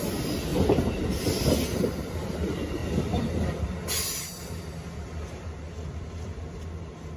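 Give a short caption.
Amtrak Northeast Regional passenger cars rolling past on a curve: a loud rumble and clatter of steel wheels on rail, with a few brief high wheel squeals.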